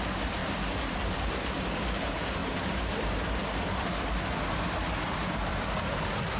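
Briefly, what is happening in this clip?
Small waterfall splashing down a narrow cleft between boulders: a steady rush of falling water.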